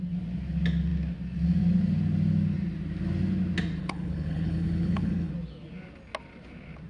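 Jeep Wrangler engine running under load as it climbs a rocky hill trail, growing louder about two seconds in, then easing off near the end. A few sharp clicks over it.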